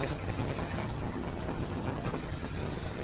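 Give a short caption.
On-board noise of an enduro stage run: a steady rumble with wind buffeting the microphone, broken by a few sharp knocks from the rough trail.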